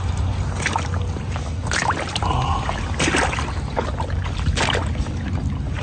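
Boots crunching and splashing through a shallow meltwater puddle over ice, in uneven steps about once a second, over a steady low hum.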